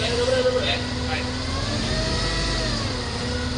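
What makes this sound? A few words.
forklift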